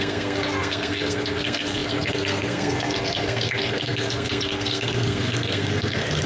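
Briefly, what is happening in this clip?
Masala-coated rohu fish pieces deep-frying in a pan of hot oil: a steady sizzle dotted with many small crackles and pops.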